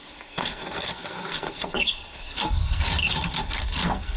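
Scattered light clicks and knocks of hand work on the tractor, with a small bird chirping repeatedly. A low rumble comes in a little past halfway.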